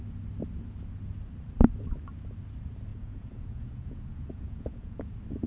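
Muffled low rumble of stream water heard through a cheap camera's microphone sealed in its waterproof housing underwater, with scattered small clicks and one sharp knock about one and a half seconds in.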